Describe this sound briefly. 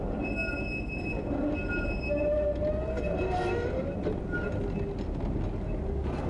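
Vintage Bern tramcars rolling slowly over curved track, their steel wheels squealing in several thin high tones that come and go, with a lower wavering tone, over a steady low rumble.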